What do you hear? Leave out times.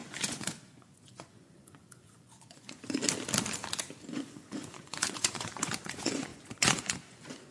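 Takis chip bag, a foil-lined plastic snack bag, crinkling in repeated bursts as it is handled and turned over.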